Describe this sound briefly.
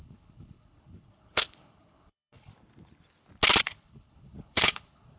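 KWA M93R gas blowback airsoft pistol firing: a single shot.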